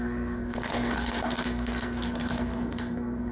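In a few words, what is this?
chip bag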